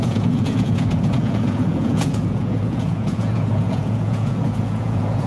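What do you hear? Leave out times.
Miniature railway train running steadily along 10¼-inch gauge track, heard from its rear coach: a continuous rumble and rattle of the coaches on the rails with a steady low hum.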